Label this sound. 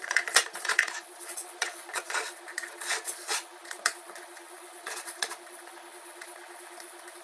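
plastic housing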